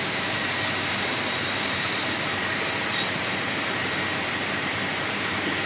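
A high-pitched steady whine that comes and goes, loudest for about a second and a half near the middle, over a steady background hiss.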